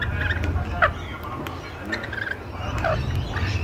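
Rainbow lorikeets giving short chirping calls every half second or so, several of them falling in pitch, with a few sharp clicks between.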